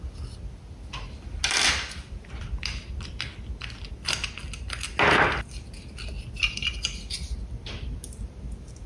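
Handling noises from fitting the timing belt and a small tensioner block onto a Creality Ender 3 V2's X-axis: scattered small clicks and rustles of belt and parts. There is a brief scrape about one and a half seconds in and a sharp knock about five seconds in.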